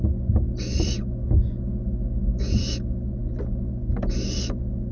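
Barn owl nestlings giving their rasping, snore-like hissing begging calls, one hiss about every one and a half seconds, four in all. Between them come knocks and thumps as the chicks shift against the wooden nest box, the loudest about a second in.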